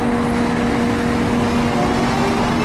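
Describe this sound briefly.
Vy Class 72 electric multiple unit pulling out past the platform, its traction motors whining in stacked gliding tones over a steady hum and the rumble of the wheels.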